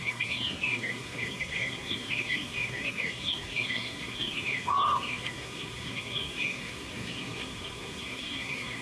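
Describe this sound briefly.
Wild birds chirping in a dense chorus.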